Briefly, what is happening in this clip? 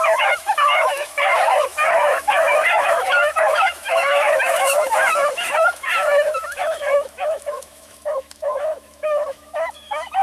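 A pack of beagles in full cry on a chase, many hounds baying and yelping over one another at once.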